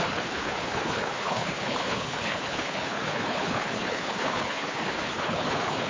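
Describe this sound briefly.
Small ocean waves breaking and washing up on a sandy shore: a steady rushing surf that swells and eases gently.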